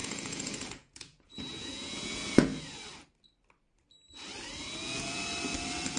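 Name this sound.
cordless drill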